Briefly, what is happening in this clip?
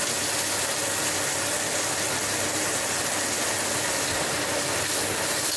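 Garlic, ginger, fermented shrimp and sliced green chilies sizzling in a wok as a stainless steel spatula stirs and scrapes, with scattered clicks of metal on the pan. A fan hums steadily underneath.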